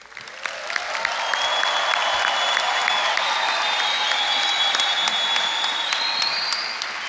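Crowd cheering and applauding, starting about half a second in, with sharp individual claps standing out early and a long, steady high tone running through the cheering; it fades near the end.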